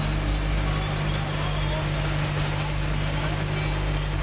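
Steady drone of a kempang's engine, a wooden passenger boat under way, heard from inside its covered cabin: a constant low hum over rumble, with faint passenger chatter in the background.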